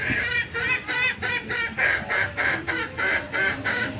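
A duck quacking in a fast run of short calls, about four a second.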